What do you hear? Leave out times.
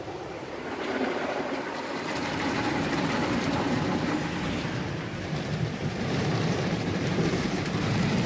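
Ryko SoftGloss Maxx 5 rollover car wash working over the car, heard from inside the cabin: a steady rush of water spray and wash machinery on the body.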